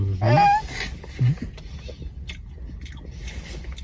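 A man's long low 'ooh' trails off and a short rising vocal sound follows. After that come quiet mouth sounds and faint clicks of cotton candy being eaten, over a faint steady low hum.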